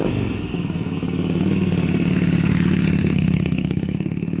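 Motorcycle engine running with a deep, fast pulsing beat. It starts suddenly, grows louder over the first three seconds, then eases slightly near the end.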